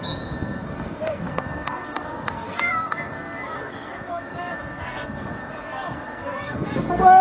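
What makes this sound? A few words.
crowd voices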